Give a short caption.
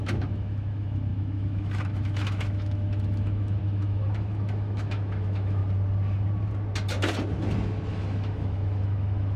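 A steady low hum, like a vehicle running, with scattered clicks and knocks over it.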